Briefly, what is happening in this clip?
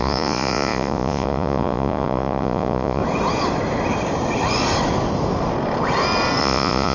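A steady rushing wind noise on the microphone, over which the whine of a Traxxas Slash 4x4's brushless electric motor rises and falls a few times as the RC truck speeds up and slows on the sand.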